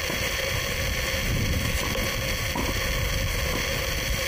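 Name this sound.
tennis ball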